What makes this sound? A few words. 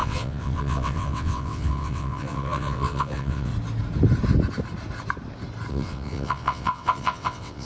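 scraping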